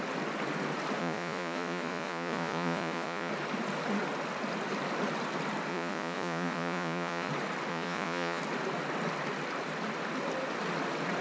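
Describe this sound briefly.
Shallow stream running over stones, a steady rushing babble of water.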